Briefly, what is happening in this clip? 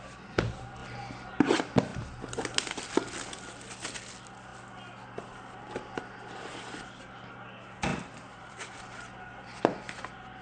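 Sports-card pack packaging being torn open and crinkled, with scattered light clicks and rustles of the cards being handled, in short bursts.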